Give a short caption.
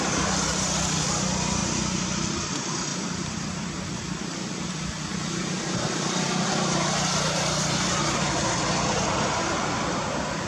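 Passing motor traffic: a steady engine hum with vehicles going by in four slow swells that rise and fade.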